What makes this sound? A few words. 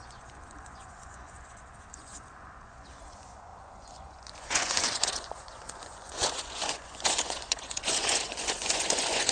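plastic bag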